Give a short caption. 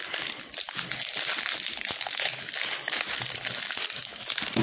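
Wrapper of a MrBeast chocolate bar crinkling and crackling in the hands as they work at opening it; the wrapper won't open easily.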